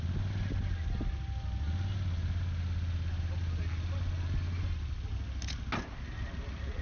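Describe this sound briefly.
Can-Am Outlander quad's engine running steadily at low speed.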